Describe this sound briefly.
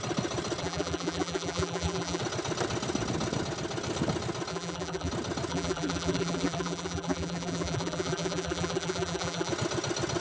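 Outrigger fishing boat's engine running steadily with a fast, even chugging beat.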